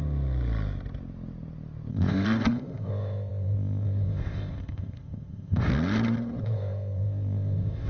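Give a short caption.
Honda Civic Type R FK8's turbocharged 2.0-litre four-cylinder through an Fi Exhaust valvetronic catback with catless downpipe.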